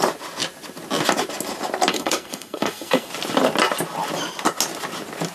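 Cords and plugs being handled and pushed into network equipment: irregular clicks, taps and rustling of cables.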